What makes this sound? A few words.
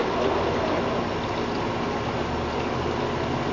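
toy car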